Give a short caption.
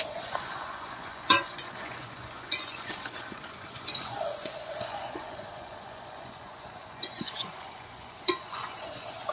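Steel spatula stirring and scraping chicken pieces in thick spice paste in a steel kadai, with about ten irregular sharp clinks of metal on the pan over a soft wet scraping.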